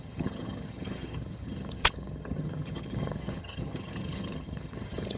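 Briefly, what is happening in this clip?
Domestic cat purring steadily, very close.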